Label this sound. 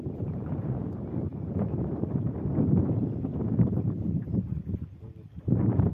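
wind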